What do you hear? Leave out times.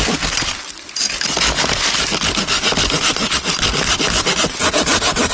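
Folding pruning saw cutting through a dry dead branch in a long run of quick, even back-and-forth strokes.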